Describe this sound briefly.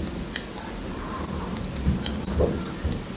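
Knitting needles clicking faintly and irregularly as stitches are knit along a plain row.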